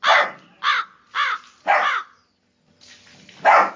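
A dog barking at a television screen: four short barks about half a second apart, then one more nearly two seconds later.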